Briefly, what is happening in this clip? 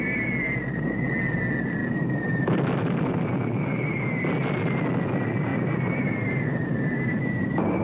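Propeller warplane engines running.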